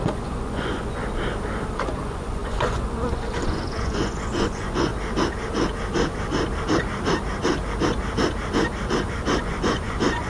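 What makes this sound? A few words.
honeybees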